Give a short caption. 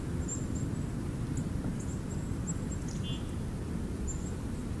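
Black-capped chickadees giving chick-a-dee calls.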